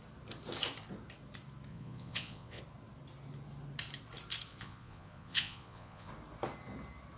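Light metallic clicks and scrapes from a car ignition lock cylinder and its key being handled. A quick run of clicks near the middle comes as the key is pushed in over the wafer tumblers, and a sharper single click follows about five and a half seconds in.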